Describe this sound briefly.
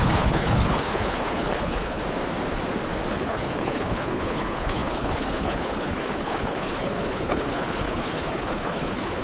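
Steady rush of river water and a waterfall.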